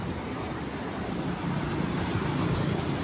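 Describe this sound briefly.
Road traffic: a steady low rumble of vehicles on the road.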